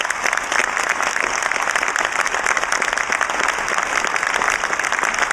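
A large audience clapping in dense, steady applause.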